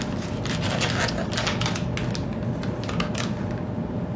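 Plastic bait packaging crinkling and crackling in the hands as a soft-plastic tube bait is pulled out of its bag: an irregular run of sharp crackles, thickest in the first three seconds, with one more near the end.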